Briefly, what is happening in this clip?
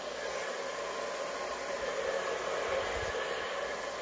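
Handheld hair dryer blowing steadily, used to push wet acrylic paint across the canvases in a Dutch pour.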